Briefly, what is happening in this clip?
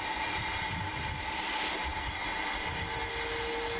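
LMS Ivatt 2MT 2-6-2 tank engine and its short freight rake moving slowly.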